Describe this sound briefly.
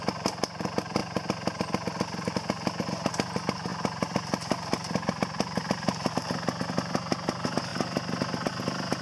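Sherco trials motorcycle engine idling with an even, rapid pulse while the bike is walked downhill.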